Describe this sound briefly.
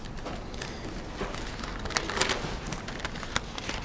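Thin Bible pages rustling and crinkling as they are turned, a run of soft, irregular crackles.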